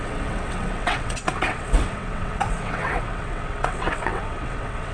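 Spoons clinking and scraping against a plastic bowl and small plastic cups as fruit salad is scooped out: a run of light clatters from about a second in until past four seconds, over a steady hum.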